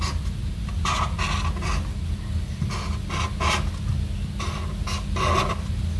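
Felt-tip whiteboard marker scratching across paper in short strokes, in quick groups of three or four with brief pauses, as small dashes and triangles are drawn. A steady low hum lies underneath.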